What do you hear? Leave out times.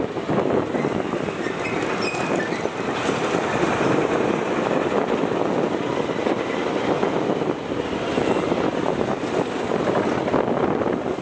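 Steady riding noise from a moving motor scooter in city traffic: the scooter's engine, tyres on the road and wind on the microphone, with the traffic around it.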